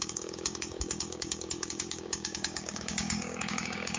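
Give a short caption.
Suzuki Max R 100 single-cylinder two-stroke motorcycle engine running steadily on a homemade mini tiller that drives its rotor tines by roller chain.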